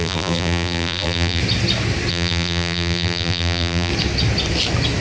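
Rapid, even chirping, about five short high chirps a second, over a steady low rumble, with a few sharp clicks.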